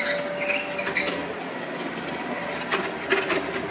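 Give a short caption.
Kubota KX91-2 mini excavator working: its diesel engine runs steadily under load while the steel running gear clanks and squeaks and a hydraulic whine rises and fades as the boom and bucket move.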